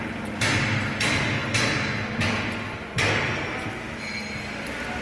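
Hammer blows on a construction site, five sharp strikes about half a second to a second apart, each echoing in a large bare hall.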